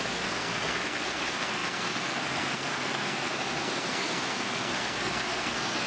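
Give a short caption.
Steady rushing of muddy floodwater from a flash flood, an even, unbroken roar-like hiss of water with no let-up.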